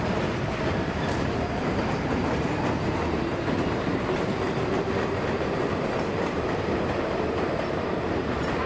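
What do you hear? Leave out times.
Vintage R33/R36 SMEE subway train pulling out.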